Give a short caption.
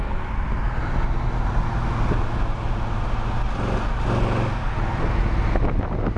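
1965 Cadillac Coupe de Ville's 429 V8 running at road speed, heard from a car driving alongside over steady road and wind rush.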